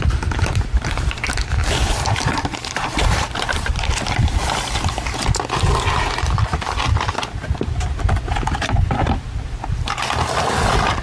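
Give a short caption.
A cardboard toy box being handled and opened by hand: irregular scraping, tapping and rustling of cardboard and paper.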